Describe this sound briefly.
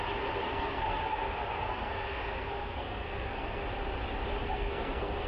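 Airbus A380-841's four Rolls-Royce Trent 970 turbofans running as the airliner rolls out on the runway after landing: a steady jet roar with a whine slowly falling in pitch as the engines spool down.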